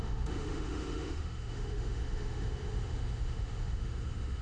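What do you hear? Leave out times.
Royal Enfield 650's parallel-twin engine running steadily while the motorcycle cruises along the road, with wind rush on the microphone.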